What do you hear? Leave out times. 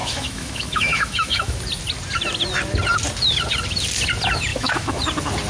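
A flock of chickens clucking while pecking at scattered rice on concrete, with short calls and sharp taps throughout.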